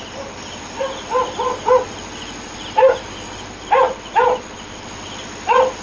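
A dog barking, a string of short barks starting about a second in, the loudest about three seconds in, over faint chirping of night insects.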